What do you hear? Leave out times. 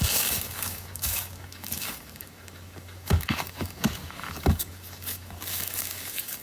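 Packaging of a Blu-ray box set being torn open and handled.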